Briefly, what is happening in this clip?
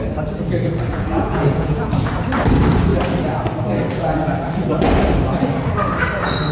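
Table tennis ball clicking off rubber paddles and the table during a rally.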